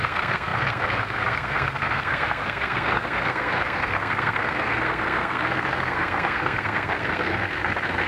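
Large crowd applauding: dense, steady clapping that eases off at the very end.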